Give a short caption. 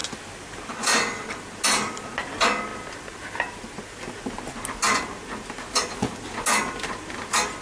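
Irregular light clicks, taps and knocks, scattered and sometimes in quick clusters: kittens moving about inside a wire pet pen, their paws and bodies knocking against the wire panels and the things on its floor.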